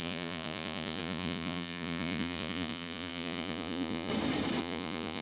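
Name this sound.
helicopter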